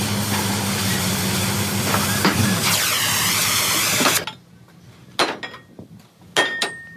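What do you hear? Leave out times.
A hand hammer striking steel in a rim repair.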